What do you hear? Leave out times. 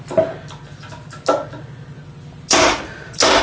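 Small sledgehammer striking the spine of a steel test blade, driving its edge down through a wooden 2x4.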